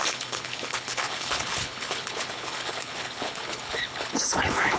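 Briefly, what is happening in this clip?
Footsteps walking over packed snow and then brick paving: an irregular run of light crunches and scuffs.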